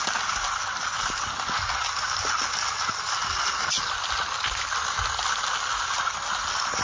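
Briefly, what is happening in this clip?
Small electric motor and gears of a soda-can toy car running steadily, a constant whine with gear rattle and scattered clicks as it rolls over rough concrete.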